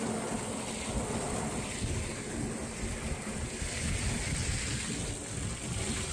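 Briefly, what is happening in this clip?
A hose spraying a jet of water into an empty plastic feed tub, rinsing out spent-grain residue.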